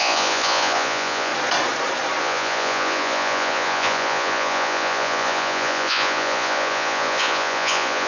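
A metal spatula and ladle clanking against a steel wok in a quick burst of stir-frying, with one more clank about a second in. After that a steady rush of the gas wok burner with frying food, broken by a few single clinks near the end.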